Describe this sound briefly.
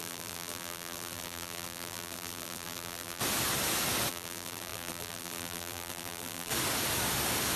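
Dry Falls, a tall waterfall on the Cullasaja River, heard up close from behind the falling water: a loud, steady, unbroken rush of water crashing down.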